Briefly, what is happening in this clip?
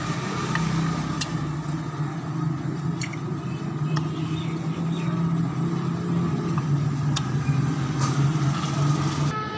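Steady low engine hum of running vehicles. Occasional sharp metallic clicks come from a screwdriver working the cover bolts of a CNG kit pressure regulator.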